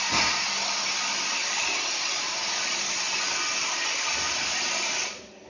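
Vertical insert-molding press hissing steadily while it works, the hiss cutting off suddenly about five seconds in.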